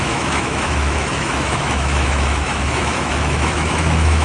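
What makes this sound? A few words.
ambient noise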